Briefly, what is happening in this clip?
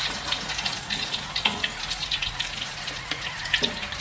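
Hot oil in a wok sizzling and crackling steadily around beef tripe that has been fried until dry, as the pieces are lifted out with a metal spatula.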